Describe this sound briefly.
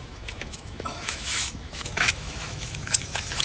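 Wet handling sounds of frogs being rubbed and rinsed by hand in water in a steel basin: irregular squelches, drips and small splashes, with light knocks against the metal.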